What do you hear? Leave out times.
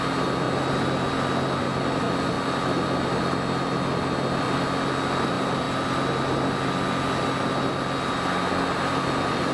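Phoenix 2000 RC glider's electric motor and propeller running steadily in flight, heard through the onboard camera: a steady whine that wavers slightly in pitch, over a constant rush of air.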